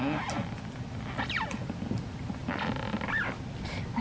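A domestic cat calling three times: a short meow at the start, a quick falling chirp about one and a half seconds in, and another meow near the end.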